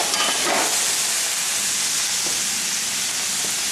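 Ground pork with garlic and green onion sizzling steadily in a hot oiled frying pan.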